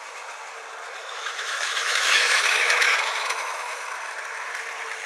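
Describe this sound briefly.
Battery-powered Tomy Plarail toy train's small geared motor whirring as it runs along plastic track.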